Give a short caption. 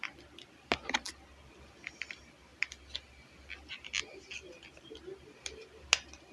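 Hands handling a small cardboard tarot card box and setting things on a table: scattered light taps and clicks with short rustling scrapes at uneven intervals, a few of them louder.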